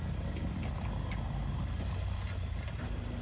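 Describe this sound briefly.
1987 Toyota 4Runner's engine running steadily at low speed as the truck moves through snow with a plow blade mounted.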